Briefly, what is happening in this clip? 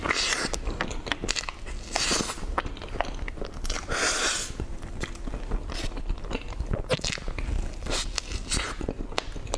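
Close-miked biting and chewing of soft, cream-layered chocolate crepe cake eaten by hand: wet mouth sounds and many small clicks, with a few louder bites scattered through.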